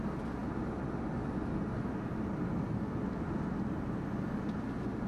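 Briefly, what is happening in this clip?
Steady road and tyre noise with engine hum from a moving car, heard inside its cabin.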